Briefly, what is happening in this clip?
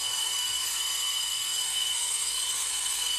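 Brushless cordless drill spinning a small drill brush, scrubbing rust and grime out of the pockets of a Dana 60 axle housing with a steady high whine.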